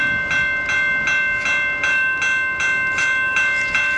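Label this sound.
crossing bell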